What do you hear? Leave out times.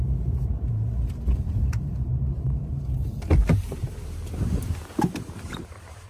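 Steady low rumble of a pickup truck driving, heard from inside the cab.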